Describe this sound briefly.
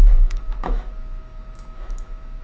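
Clicks and handling bumps from a small handheld object being fiddled with close to the microphone.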